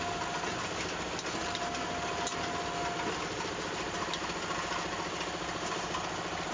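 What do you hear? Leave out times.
Vial powder filling, stoppering and capping machine running: a steady mechanical hum with occasional faint ticks as the vial turntable and stations cycle.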